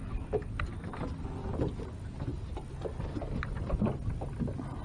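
Low, steady rumble of wind and water lapping around a small aluminium fishing boat, with a few faint knocks and clicks on the boat.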